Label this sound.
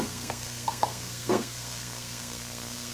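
footsteps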